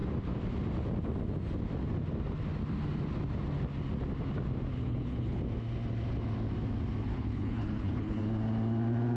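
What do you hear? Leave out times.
Motorcycle engine under way.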